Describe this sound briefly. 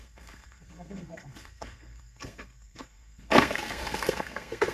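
A cut oil palm frond crashing down through the palm foliage.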